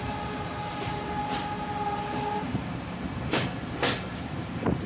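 A passenger train running slowly, heard from a coach window: a steady rumble, with the horn sounding one held tone that stops about two and a half seconds in. Then the wheels clack sharply over rail joints twice, half a second apart, and a few more times near the end.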